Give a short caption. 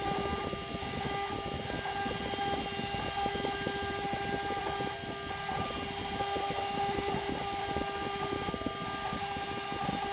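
CNC spindle motor running at a constant pitch while its engraving bit mills isolation traces into a copper-clad circuit board, with a continuous rough, crackly scratching from the bit cutting the copper and fibreglass.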